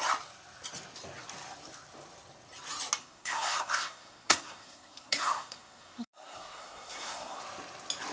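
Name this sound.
frying pan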